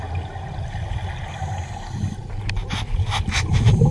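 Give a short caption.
Underwater ambience heard through a camera housing: a steady low rumble.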